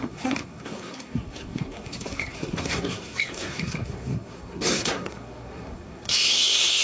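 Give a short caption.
Sheet-metal panels of a scrapped drive cabinet clanking and rattling as they are wrenched about.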